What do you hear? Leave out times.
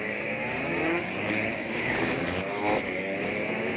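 A line of motorcycles riding past one after another, Yamaha RX-King two-strokes among them. Their engines rise and fall in pitch as each one revs and goes by.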